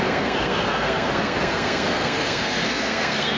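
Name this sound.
ambient noise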